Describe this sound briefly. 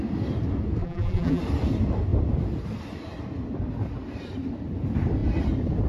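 Double-stack container well cars of a long Union Pacific freight train rolling past at speed: a steady rumble with repeated clicking of wheels over rail joints, swelling and easing as the cars go by.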